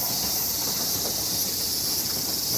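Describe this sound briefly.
A steady, high-pitched insect chorus throughout.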